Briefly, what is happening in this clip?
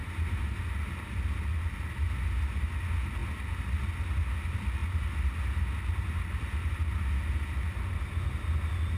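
Motorcycle riding at a steady speed on a gravel road: constant engine and tyre-on-gravel noise under heavy wind buffeting on the camera's microphone.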